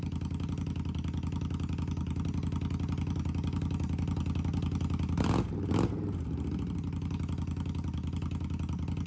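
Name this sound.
motorcycle exhaust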